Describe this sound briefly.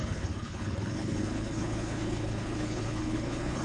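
ATV engine running steadily while the quad rides along a rough dirt trail.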